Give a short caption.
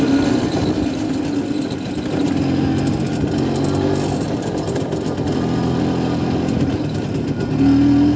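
The 250 cc single-cylinder two-stroke engine of a 1967 Pannonia P10 motorcycle running under way, its pitch rising and falling with the throttle.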